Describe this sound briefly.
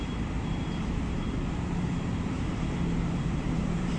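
Street traffic with large diesel coach buses running close by: a steady low engine hum.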